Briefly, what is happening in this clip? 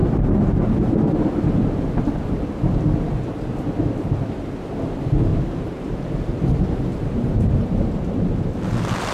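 Thunderstorm: thunder rumbling in loud swells.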